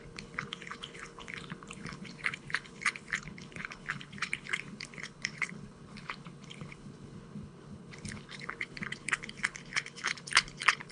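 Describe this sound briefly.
Somali cat lapping milk from a ceramic bowl.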